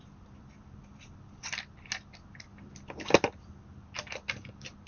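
Scattered plastic clicks and handling rattles of a small video-kit accessory being fitted onto a tripod mount, the sharpest click about three seconds in and a run of lighter clicks after it.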